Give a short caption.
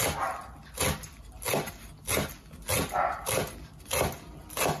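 Steel cleaver chopping fresh mint leaves on a wooden cutting board.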